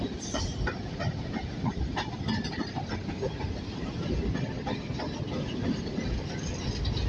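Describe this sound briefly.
CSX freight train's open-top hopper cars rolling past at close range: a steady rumble of steel wheels on rail with continual clicking and rattling.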